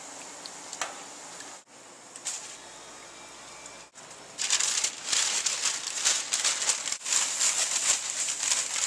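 Paper bag shaken hard with freshly fried fastnachts inside to coat them in sugar: a loud, rapid crinkling rustle starting about halfway through. Before it, a steady hiss of dough frying in a commercial deep fryer.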